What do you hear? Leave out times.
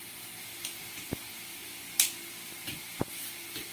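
Metal starter-motor parts and hand tools clinking and knocking against each other and the concrete floor as a tractor starter is worked on by hand. The knocks come irregularly.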